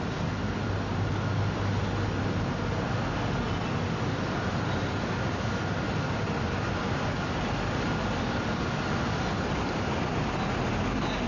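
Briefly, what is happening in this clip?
Steady background din of a bus interchange.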